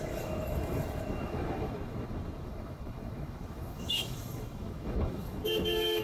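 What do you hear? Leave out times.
Town road traffic heard while riding a motorbike: steady engine and road noise.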